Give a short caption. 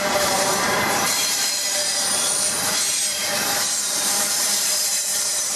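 Norfolk Southern intermodal freight train's double-stack well cars rolling past, a steady loud rumble and clatter of wheels on rail with thin, high wheel squeal drifting in and out.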